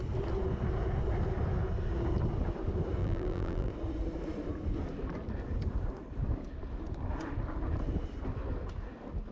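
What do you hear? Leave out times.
Wind buffeting the bike-mounted camera's microphone on a fast mountain-bike descent, over the rumble of knobby tyres on a dry dirt trail. The Trek Remedy 8 full-suspension bike keeps up a clatter of clicks and knocks over the bumps.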